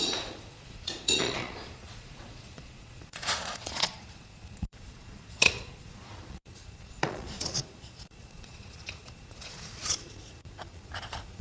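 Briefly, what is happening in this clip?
Cutlery clinking and scraping on ceramic plates while crisp fried pancakes are cut and eaten: scattered short clinks and brief scrapes.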